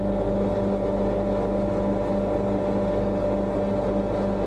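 Steady mechanical hum from a machine running continuously, holding an even pitch with no change.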